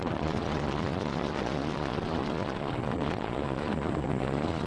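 Steady wind rush buffeting the microphone on a moving motorbike, with the bike's engine running underneath.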